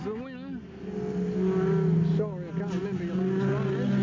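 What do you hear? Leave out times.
Engines of several small sedan race cars running hard around a dirt speedway oval, their pitch climbing and falling as they lap.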